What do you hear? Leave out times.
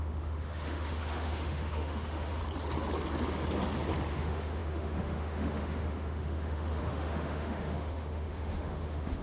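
Sea water washing and lapping, swelling and easing in level, over a steady low hum, with a couple of sharp clicks.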